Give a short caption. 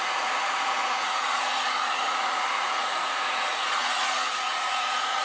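Handheld electric heat gun running steadily, blowing hot air across wet epoxy resin; a steady rush of air with a constant motor whine on top.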